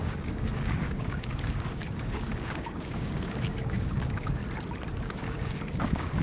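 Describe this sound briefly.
Light, irregular splashing of a Pembroke Welsh corgi's paws as it wades through shallow water, over a steady low rumble of wind on the microphone.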